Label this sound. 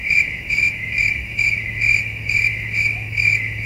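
cricket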